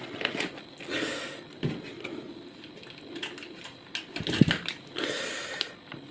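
Handling of cardboard and paper takeaway packaging: a cardboard chicken popcorn box and a paper-lidded dip pot handled by hand. Scattered light clicks and taps, with two short rustles, one about half a second in and one about four and a half seconds in.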